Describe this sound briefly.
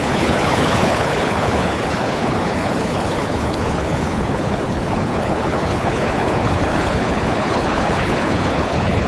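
Sea waves washing against a rocky shore.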